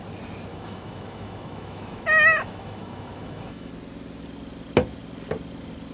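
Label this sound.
cat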